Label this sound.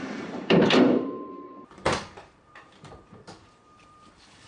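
car bonnet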